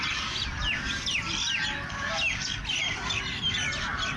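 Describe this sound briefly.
Many small birds chirping and twittering at once: a dense, unbroken chorus of short high calls.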